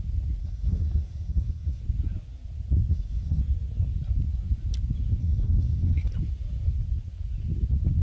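Wind buffeting the microphone: an uneven low rumble that rises and falls in gusts, with a few faint clicks.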